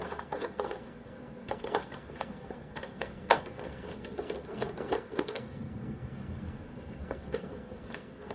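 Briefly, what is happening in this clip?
Small Torx screwdriver backing screws out of a Zebra ZD410 label printer's plastic base, with irregular clicks and taps of the driver and plastic parts as a small cover plate comes off.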